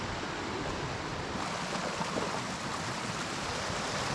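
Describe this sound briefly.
Small mountain stream's running water rushing steadily.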